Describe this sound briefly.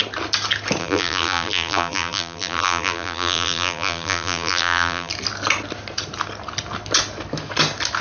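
Close-up eating sounds: crispy, thin-battered fried chicken wings crunching and being chewed, with chopsticks clicking against dishes, as a run of many short sharp crackles and clicks.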